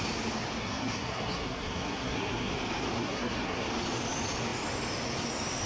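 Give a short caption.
N700-series Shinkansen train rolling along the platform and slowing as it pulls in.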